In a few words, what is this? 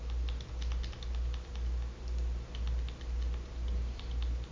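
computer mouse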